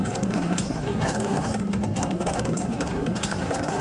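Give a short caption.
Forging-shop machinery running steadily: a constant low motor drone with a few faint light clicks on top.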